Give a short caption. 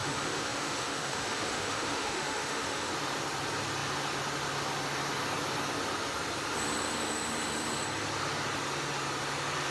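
Steady, loud industrial machinery noise in a shipyard, an unbroken mechanical hum with a low drone that comes and goes.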